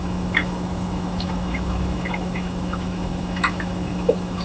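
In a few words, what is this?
chewing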